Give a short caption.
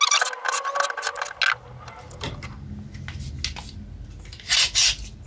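Clicks, knocks and scrapes of metal and wooden parts being handled and fitted by hand on a homemade lathe's carriage and rails.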